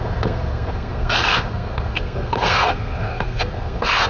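Putty knife scraping and folding Bondo body filler and hardener together on a wooden mixing board: four short rasping strokes about a second and a half apart, with light clicks of the blade on the board between them.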